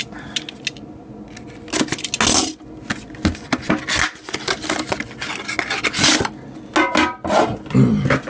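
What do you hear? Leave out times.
A utility knife slits a cardboard box and its wrapping.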